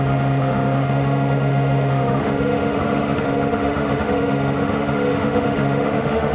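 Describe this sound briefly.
Fire pump engine running steadily at a constant speed while water is drawn through a floating suction strainer.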